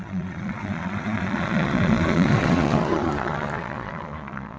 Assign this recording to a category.
Sound effects > Vehicles